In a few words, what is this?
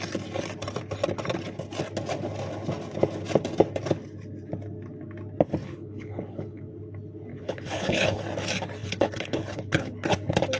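kitchen utensils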